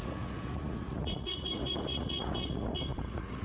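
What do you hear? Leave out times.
Motorbike riding along with a steady low rumble of engine and wind on the microphone.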